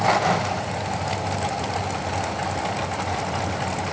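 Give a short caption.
Drag-racing dragster engines idling and running at the starting line, a loud steady rumble.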